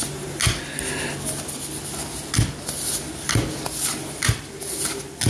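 Baseball trading cards flipped one at a time by hand: about half a dozen faint, sharp flicks at irregular intervals, roughly a second apart.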